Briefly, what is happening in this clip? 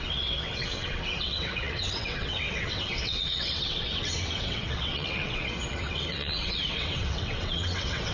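Birds chirping: many short, overlapping calls, with a faint low hum underneath.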